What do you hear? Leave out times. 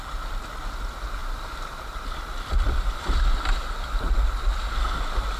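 Shallow river water rushing over a gravel bed with paddle splashes, recorded from a kayak on a small action camera, with wind rumbling on the microphone.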